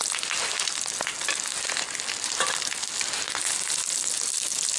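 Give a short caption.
Steady, dense crackling and sizzling from a small wood campfire with a pan of food cooking on it.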